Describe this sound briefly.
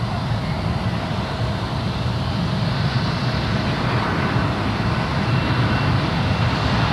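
Jet airliner engines, here a Singapore Airlines Airbus A350-941 moving along the runway.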